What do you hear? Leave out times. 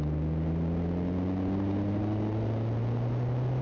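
Stock exhaust of a 2007 Mini Cooper R56's 1.6-litre four-cylinder, heard right at the tailpipe.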